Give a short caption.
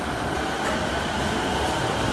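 Electric subway train approaching through the tunnel and running through the underground station at speed.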